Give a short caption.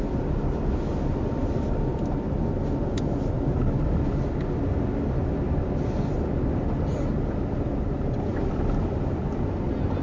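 Steady engine and road noise inside the cabin of a moving car.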